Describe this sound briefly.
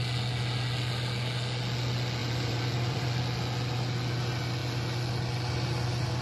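Case IH combine harvesters running while harvesting soybeans: a loud, steady engine hum.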